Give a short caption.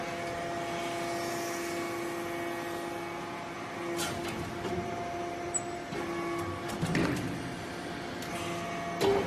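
Hydraulic briquetting press for aluminium chips running, its pump unit giving a steady hum, with a few sharp knocks as the press cycles.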